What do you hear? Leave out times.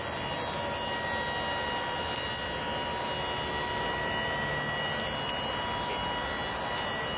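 A truck's hydraulic dump hoist running steadily as it raises a loaded-empty chip box, a continuous mechanical hum with a faint steady whine.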